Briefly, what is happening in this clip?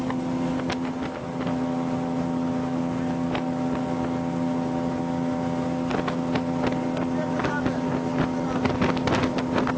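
Motorboat engine running steadily at cruising speed: a constant drone with a strong low hum, joined by frequent irregular splashes of water against the hull and wind on the microphone.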